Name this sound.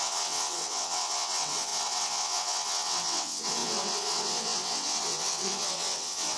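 static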